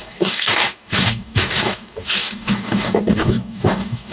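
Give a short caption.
Bubble wrap and plastic crinkling and rustling as it is pressed into a cardboard box, with the cardboard flaps folded and the box handled, giving irregular crackles and small knocks.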